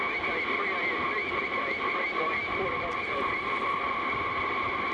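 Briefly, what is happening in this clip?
An off-air recording of a 160-metre AM voice transmission, replayed over the air and heard through the speaker of a Seacom 40B 160-metre transceiver: a voice half-buried in band noise.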